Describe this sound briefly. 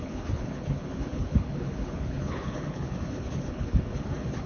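Soft drawing pencil shading on paper, faint scratching strokes with a few soft low bumps.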